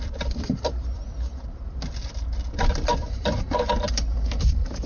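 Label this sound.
wiring connectors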